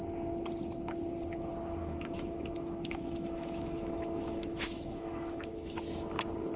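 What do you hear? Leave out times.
A steady electric motor hum from the fishing kayak's motor, with many small clicks and ticks scattered over it.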